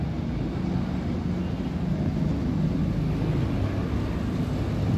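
Train coaches rolling along the rails past a station platform: a steady low rumble of wheels on the track.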